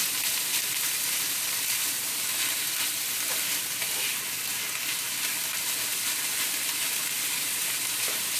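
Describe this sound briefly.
Ground beef frying with peppers and onions in a hot nonstick skillet: a steady sizzle, with scattered light clicks and scrapes as a spatula breaks up and stirs the meat.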